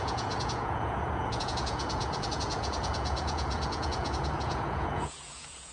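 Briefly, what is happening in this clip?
Tiger shrike calling: two long runs of a harsh, rapid rattling chatter over a steady low rumble.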